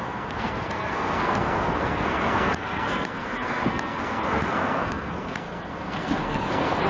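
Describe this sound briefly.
A double-stack container train rolling past.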